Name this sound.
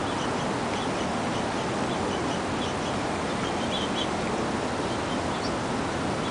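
bird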